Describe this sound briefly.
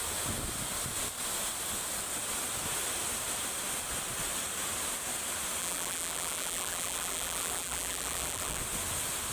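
Heavy rain pouring down onto a street: a loud, steady hiss of the downpour.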